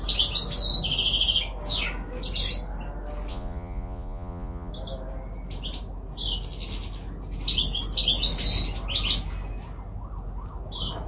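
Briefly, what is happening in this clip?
European goldfinch, parva race, singing.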